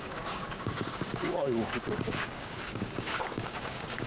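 Several short, sharp thuds of footballs being kicked on an artificial-turf pitch, with a player's voice calling out in the middle.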